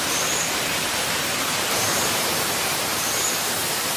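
Steady rushing of water in a rain-soaked forest, an even hiss that does not let up, with three faint high chirps over it.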